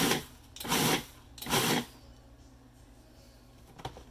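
Food processor pulsed three times in quick short bursts, its blade chopping oats and shredded cheddar, then stopping about two seconds in.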